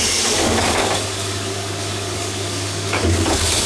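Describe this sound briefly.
1987 Valmet-OTIS hydraulic elevator in motion.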